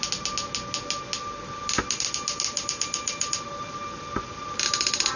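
Side adjustment turret of a VOMZ 6-24x50 AOE riflescope turned by hand, giving crisp detent clicks: a slow run of clicks, a faster run about two seconds in, and a quick burst near the end.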